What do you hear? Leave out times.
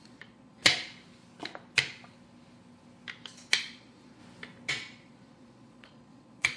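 Rolling pin working pie dough on a wooden cutting board.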